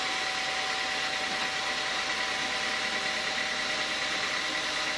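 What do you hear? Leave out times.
Home-built band sawmill running, its blade cutting lengthwise through a large log: a steady machine drone with a constant high whine and the hiss of the cut.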